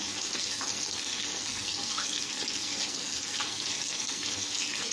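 Fish fillets shallow-frying in hot oil in a pan: a steady sizzle with small crackles and pops throughout.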